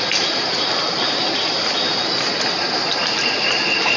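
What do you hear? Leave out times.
Steady high-pitched insect drone over an even outdoor hiss.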